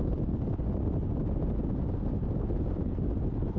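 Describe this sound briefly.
Wind buffeting the microphone over steady road noise from a BMW Z4 on the move.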